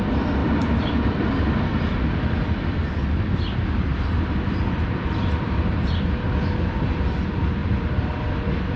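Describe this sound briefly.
Train horn sounding several long held blasts over a steady low rumble of the train.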